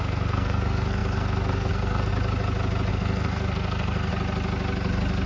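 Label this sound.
4x4 engine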